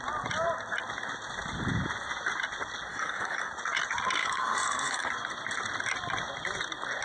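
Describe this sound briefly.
Indistinct voices of players in the distance, mixed with scattered sharp clicks and knocks and a constant rustle from movement around the camera.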